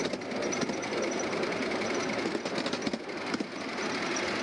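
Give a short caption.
5-inch gauge miniature steam locomotive hauling a ride-on train along a raised track: a steady, continuous rattle of the small wheels on the rails together with the running locomotive.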